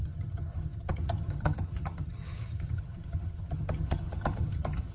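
Typing on a computer keyboard: quiet, irregular keystroke clicks over a faint low hum.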